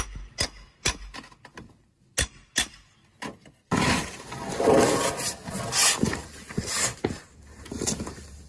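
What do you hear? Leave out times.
A hammer striking a steel pry bar against old lumber: three quick groups of sharp, ringing metal-on-metal taps.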